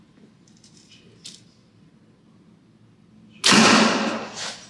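A 70 lb Mathews Lift 33 compound bow is shot about three and a half seconds in: one sudden loud snap of the string and limbs that dies away over about a second, with a shorter burst close behind. A faint click or two comes earlier while the bow is held at full draw.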